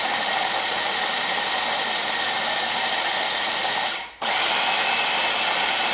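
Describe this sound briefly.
Food processor running steadily, its blade chopping warm cooked chickpeas in the first stage of blending them into a hummus paste.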